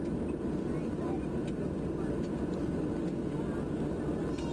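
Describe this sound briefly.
Steady, loud rumble of a jet airliner heard from inside the cabin as it taxis on the ground, with faint passenger voices in the background.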